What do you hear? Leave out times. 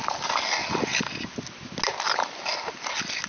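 Kitchen utensils knocking and clinking during food preparation.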